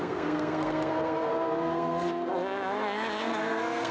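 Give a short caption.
Turbocharged four-cylinder engine of a tuned, roughly 500 hp Lancia Delta Integrale 16v accelerating hard on track. Its pitch climbs repeatedly and drops back at each gear change.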